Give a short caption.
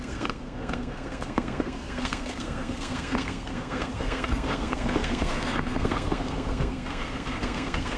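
Yeti SB150 full-suspension mountain bike ridden fast down a dirt trail, heard from the rider's GoPro: tyres on dirt, chain and frame rattling, and scattered sharp knocks over roots and rocks, with wind buffeting the microphone. A humming buzz comes and goes throughout.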